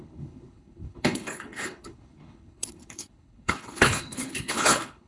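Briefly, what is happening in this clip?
A glass, a spoon and a fork set down on a large stainless-steel serving tray.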